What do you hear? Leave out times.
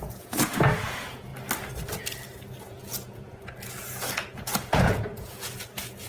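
Plastic cling wrap crinkling and stretching as it is wound tightly around a whole raw chicken, with several thuds as the wrapped bird is turned and pressed on a wooden chopping board.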